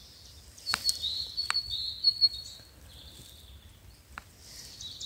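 Small birds twittering faintly in short high trills, with a few faint sharp clicks in between.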